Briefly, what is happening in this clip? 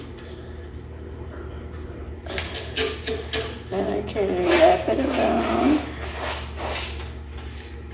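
Duct tape being pulled off the roll and wrapped around a push mower's handle, in many short ripping pulls with handling noise in between.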